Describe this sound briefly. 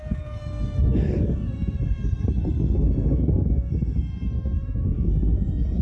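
Eachine Micro Skyhunter RC plane in flight: its electric motor and 6045 propeller give a steady high whine that drifts down and back up in pitch. Gusty wind rumbles on the microphone underneath.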